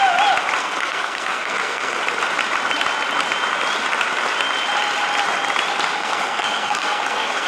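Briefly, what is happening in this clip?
A large audience applauding steadily.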